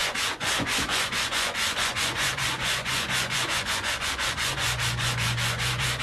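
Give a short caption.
Hand sanding with a 220-grit sanding sponge over dried wood-filler patches on a painted hollow core door.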